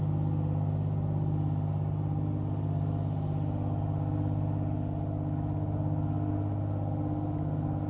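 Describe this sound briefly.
Shrimp trawler's diesel engine running at a steady speed as the boat motors past.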